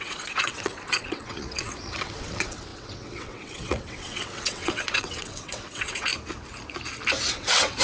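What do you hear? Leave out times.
Close-up eating sounds of a fried egg: chewing, and wooden chopsticks scraping and tapping on a paper plate in scattered small clicks.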